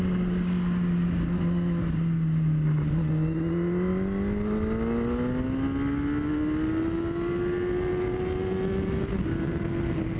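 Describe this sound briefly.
Sport motorcycle's engine heard onboard at track speed, its pitch climbing.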